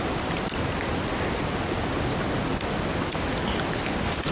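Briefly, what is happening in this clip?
A few sparse, sharp clicks and snaps as fingers pick at and peel a small wild fruit, over a steady faint background hiss.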